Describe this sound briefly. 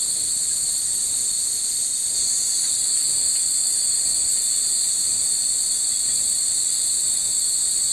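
Steady, high-pitched chorus of many night-singing insects in the trees.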